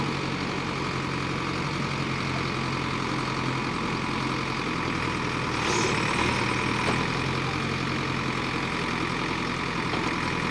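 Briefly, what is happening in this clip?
JCB 3DX backhoe loader's diesel engine running steadily while the backhoe arm digs and swings soil, with a few short sharp knocks scattered through.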